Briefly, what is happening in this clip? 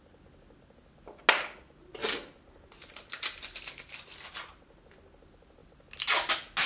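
Close handling noise in irregular bursts: rustling and crinkling of earphone cables and clear plastic packaging.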